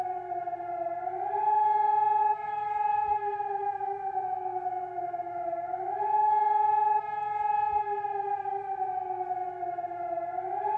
Soundscapes > Urban
alarm-sirens-germany-2510-01
Alarm sirens in a city in germany
alarm, alert, catastrophe, fieldrecording, germany, outdoor, sirens, war, warning